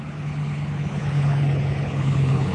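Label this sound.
car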